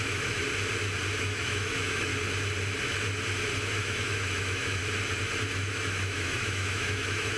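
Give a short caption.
Van's RV-9A light aircraft's piston engine and propeller droning steadily in cruise flight, with a constant rushing hiss of airflow over it.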